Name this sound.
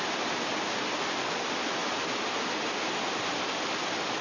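waterfall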